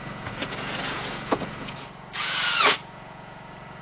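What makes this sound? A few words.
power drill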